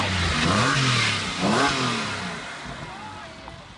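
Porsche 911 flat-six engine passing close by, revved twice about a second apart, each rise in pitch falling away again, then fading as the car moves off.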